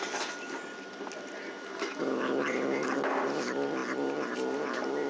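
Domestic cat growling, a low, steady growl that sets in about one and a half seconds in and holds. Near the middle there is one sharp click.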